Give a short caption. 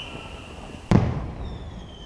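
Aerial firework shells bursting.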